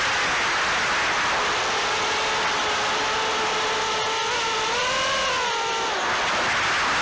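Four 2207 2500 kV brushless motors and props of a 6-inch FPV quadcopter in flight, heard through the onboard Caddx Turtle V2 camera's microphone, which makes them harsh and tinny: a whine of several stacked tones over a rush of prop wash. The pitch swings up and down with the throttle about two-thirds of the way through, then dips briefly.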